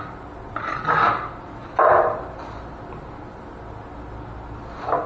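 Short rubbing strokes of a cloth wiping a glass shower door, with a single sharp knock about one and a half seconds in, the loudest sound, and a smaller one near the end.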